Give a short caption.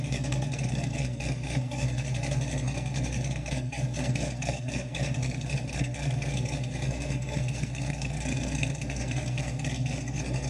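2004 Pontiac GTO's 5.7-litre LS1 V8, fitted with a Futral F14 camshaft and a full exhaust, idling steadily at the tailpipes.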